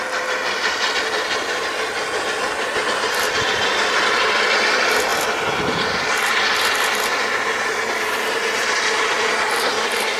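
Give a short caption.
Cripple Creek & Victor narrow-gauge steam locomotive No. 2 approaching with its coaches, growing steadily louder. A wavering steady tone runs over the train noise.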